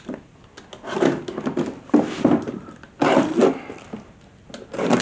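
Cardboard box being cut open with a small blade: several short scraping, rustling strokes as the knife runs through the packing tape and the cardboard flaps shift.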